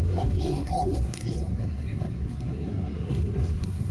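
Steady low rumble of the EKr1 Intercity+ electric train running, heard from inside the passenger car. A short voice sounds about half a second in, and a sharp click comes about one and a half seconds in.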